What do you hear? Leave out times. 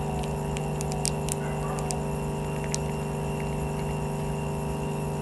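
Paper petals and a glue tube being handled.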